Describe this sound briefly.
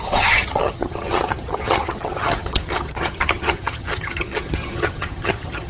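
Crisp watermelon being bitten and chewed: a steady run of wet, irregular crunching.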